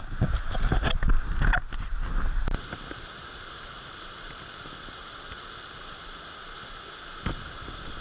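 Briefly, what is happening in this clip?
Muffled gurgling and rushing water heard through a submerged action-camera housing, with knocks and scrapes as the housing brushes rocks.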